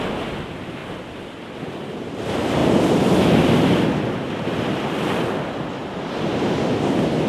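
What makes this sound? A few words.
ocean waves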